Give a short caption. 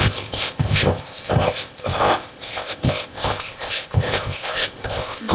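Hands kneading moist bulgur and pepper paste for çiğ köfte against a dimpled stainless steel tray.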